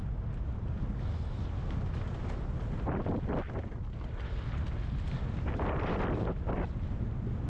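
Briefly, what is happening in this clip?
Wind buffeting a helmet-mounted camera's microphone as a mountain bike descends at speed, over steady tyre rumble.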